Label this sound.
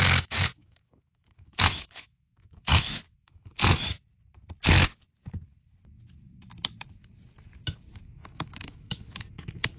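impact driver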